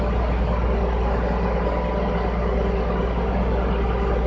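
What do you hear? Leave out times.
Crawler crane's diesel engine running steadily while it holds a suspended precast concrete column, with a few light knocks.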